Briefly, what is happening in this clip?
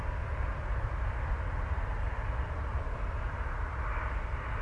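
Boeing 737's twin jet engines running at high power as it rolls away down the runway on its takeoff run.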